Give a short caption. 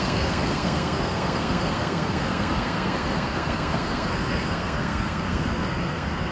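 Ocean surf breaking and washing up the beach: a steady rushing noise with no distinct separate events.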